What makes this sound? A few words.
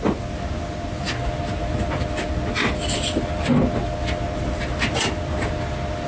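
metal handling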